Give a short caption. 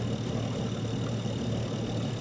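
Schooner's auxiliary diesel engine running at a steady speed: a constant low drone with a faint high whine above it.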